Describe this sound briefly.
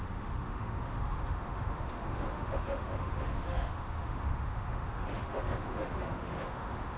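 Steady road-traffic noise from cars on a busy arterial road, heard from a moving bicycle, with a continuous low rumble of wind and road noise at the microphone.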